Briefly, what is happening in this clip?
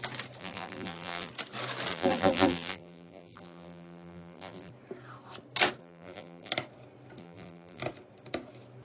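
Handling of computer parts: scattered clicks and light knocks of plastic and metal pieces being set down and fitted.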